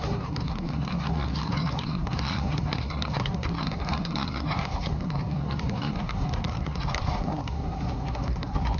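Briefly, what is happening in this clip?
Vehicle engine idling low.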